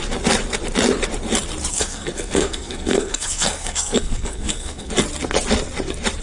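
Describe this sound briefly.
Frozen shaved ice crunching and crackling as it is scooped with a plastic spoon and bitten, an irregular run of sharp crisp crunches.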